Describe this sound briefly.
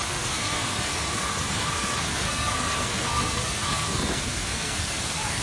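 The Grand Cascade fountains and the Samson fountain's tall central jet splashing down into the pool: a steady, even rush of falling water.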